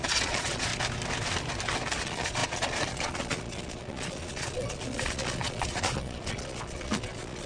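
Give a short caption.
Plastic courier pouch and bubble wrap crinkling and rustling as a parcel is opened and unwrapped by hand: a continuous run of irregular crackles with a few louder bursts.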